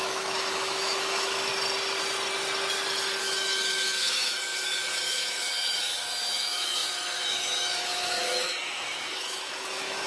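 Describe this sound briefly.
Chop saw motor spinning up, its blade cutting through white PVC pipe with a steady whine and rasping.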